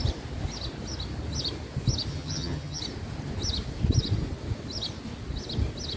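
A small bird chirping over and over, short high calls about three a second, over a low rumble of wind on the microphone.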